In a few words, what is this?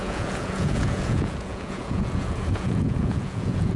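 wind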